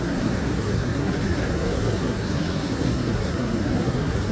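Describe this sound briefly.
Steady rushing of churning, foamy river whitewater, an even rumbling noise that does not change.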